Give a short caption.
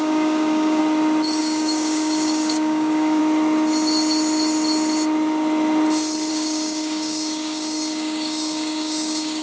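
Pedestal grinder's large stone wheel spinning with a steady hum while a steel knife blade is pressed against it in repeated passes, grinding with a hiss that stops and starts as the blade is lifted and set back on. The blade is being shaped on the wheel.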